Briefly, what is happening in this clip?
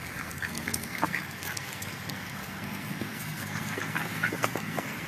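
Mallard ducks quacking faintly in short, scattered calls, with small ticks among them.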